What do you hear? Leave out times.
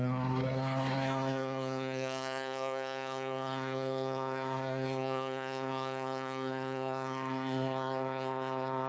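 Single-engine floatplane's piston engine and propeller on its takeoff run across the water.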